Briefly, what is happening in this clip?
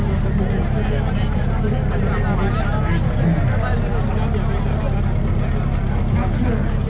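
Crowd of spectators talking and calling over one another, with a steady low hum running underneath.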